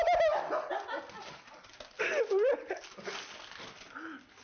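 Human voices making short loud exclamations with sliding pitch, near the start and again about two seconds in, without clear words.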